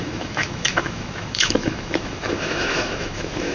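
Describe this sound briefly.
A person chewing a mouthful of soft-bun burger with the mouth closed.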